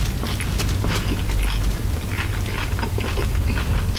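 A person biting into and chewing a paper-wrapped steak and cheese sub: many small wet clicks and crunches of chewing, with a sharper click a little after four seconds in, over a low steady hum.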